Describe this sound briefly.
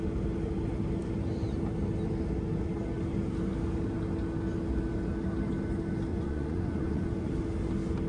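Steady cabin noise of a Boeing 737-800 airliner: a deep, even rumble with a constant low hum and no change in pitch or level.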